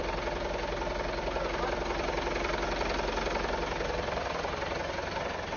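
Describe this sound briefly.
Diesel truck engine idling steadily, with a knocking drone.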